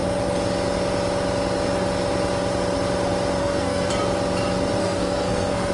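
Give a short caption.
A machine running steadily with a constant, unchanging hum, with a few faint taps over it.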